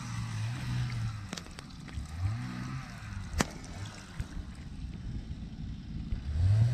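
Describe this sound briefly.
Sausage pieces sizzling in hot oil in a pan over a wood fire, with a low wavering drone underneath.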